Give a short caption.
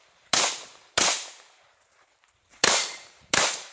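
Semi-automatic pistol shots, each with a short echo.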